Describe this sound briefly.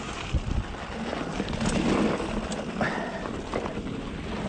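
Mountain bike riding along a dirt trail.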